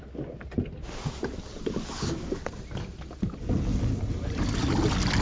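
Hobie fishing kayak moving on the water: water against the hull with scattered knocks and clicks of the boat and its gear. A louder rumbling hiss sets in about three and a half seconds in.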